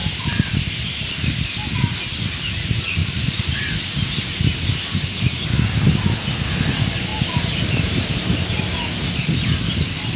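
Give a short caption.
Dawn chorus: many birds chirping and calling at once in a dense steady wash, with single short calls picking out above it. Irregular low rumbles of wind on the microphone run underneath.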